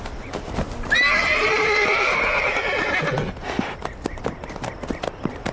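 A horse whinnies once, a loud, wavering call lasting about two and a half seconds and starting about a second in, over a scattered clatter of hooves.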